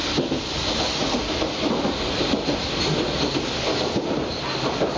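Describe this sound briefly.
Toyama Chiho Railway electric train running, heard from inside the car: a steady rumble of wheels on rail and the train's own running noise.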